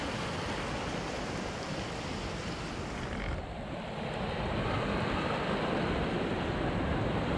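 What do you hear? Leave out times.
Sea surf breaking and washing over shore rocks, a steady rushing wash, with wind buffeting the microphone.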